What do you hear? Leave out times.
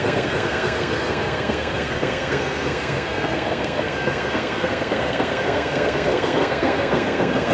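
Norfolk Southern manifest freight cars, covered hoppers and autoracks, rolling past close by: a steady rumble with the clatter of steel wheels over the rail joints.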